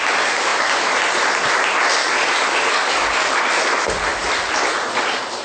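Audience applauding steadily, with a single knock about four seconds in; the applause cuts off suddenly near the end.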